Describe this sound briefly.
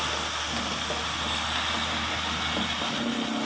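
Diesel engines of a single-drum vibratory roller and a crawler bulldozer running as they work loose soil. The sound is a steady low drone with a rough mechanical rattle over it.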